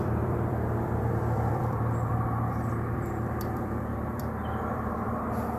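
Steady low background rumble, with two faint sharp clicks about halfway through and a few faint, short high chirps.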